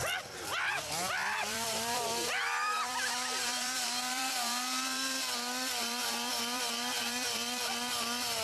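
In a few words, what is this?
engine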